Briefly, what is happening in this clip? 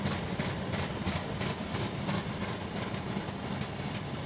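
Tank cars of a long freight train rolling past.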